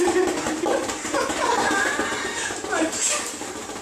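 Indistinct talking: people's voices running together in a small room, no clear words.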